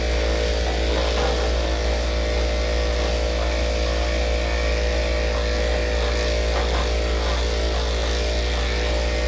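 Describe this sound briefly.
Electric dog clippers fitted with a #5 blade running with a steady hum, clipping a dog's coat.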